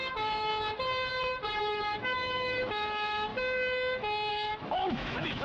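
Two-tone police siren switching back and forth between a higher and a lower note about every half second, stopping about a second before the end.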